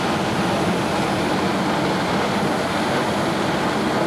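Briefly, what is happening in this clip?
Jet aircraft engines.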